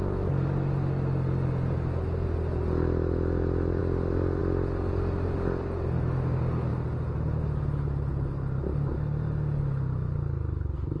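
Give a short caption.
Motorcycle engine running steadily at road speed.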